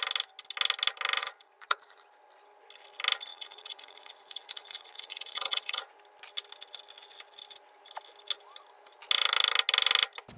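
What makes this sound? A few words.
scraping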